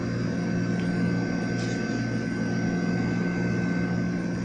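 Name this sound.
hum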